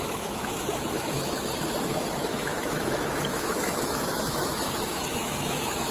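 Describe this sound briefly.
Shallow creek riffle: water running steadily over rocks.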